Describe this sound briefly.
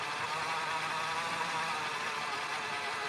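Traxxas TRX-4M Defender RC crawler driving along a dirt trail: its small electric motor and geartrain give a steady whine.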